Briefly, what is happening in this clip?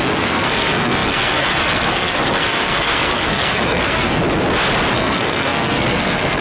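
Loud, steady wind noise from the airstream rushing over the on-board camera's microphone on a flying EasyStar II model plane.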